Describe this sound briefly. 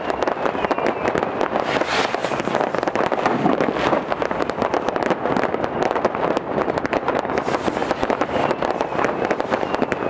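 Loud, unbroken barrage of many fireworks and firecrackers going off at once, a dense mass of bangs and crackles, with several thin whistles sliding down in pitch.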